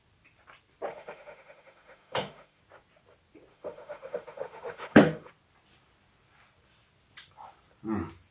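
Mouth and breath sounds of a man tasting a sip of whisky: short breathy puffs and lip smacks, a sharp click about two and a half seconds in, and a brief loud voiced exhale about five seconds in, with another breathy exhale near the end.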